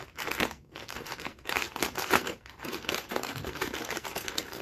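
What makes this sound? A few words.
snack packet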